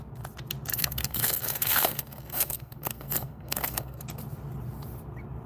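Foil wrapper of a trading-card pack being torn open and crinkled by hand: a quick run of crackles and rips for a few seconds, thinning out near the end.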